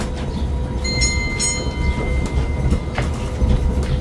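Rubber-tyred tourist road train rolling slowly over cobblestones: a steady low rumble from the tractor and open carriages, with scattered rattles and knocks from the carriages.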